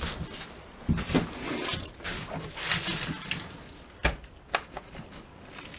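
Footsteps scuffing and crunching across a debris-strewn wooden floor, in uneven steps about a second apart. A sharp knock comes about three and a half seconds in.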